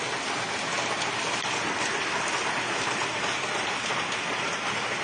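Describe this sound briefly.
Steady rain falling.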